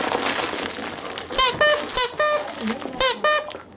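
A plush dog toy's squeaker squeaking in quick pairs, three pairs in all starting about one and a half seconds in, after a crinkly rustling of the toy at first.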